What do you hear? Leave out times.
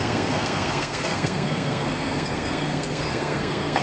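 Rotational moulding machine running: a steady mechanical hum from its drive as the mould frame turns, with a few faint clicks.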